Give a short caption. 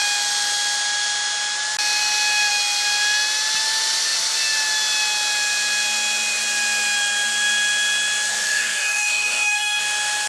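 Electric plunge router running at full speed as it cuts along the edge of a wooden panel, a steady high whine.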